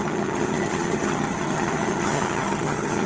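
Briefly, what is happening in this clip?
Engine-driven forage chopper running at speed, cutting leafy fodder and blowing the chopped leaves out against a tarp. The engine note sags briefly several times as it is loaded with material.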